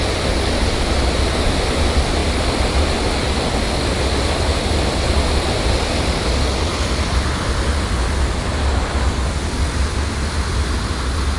撒烏瓦知部落, 大溪區Taoyuan City - Agricultural irrigation waterway
Agricultural irrigation waterway, Cicada and bird sound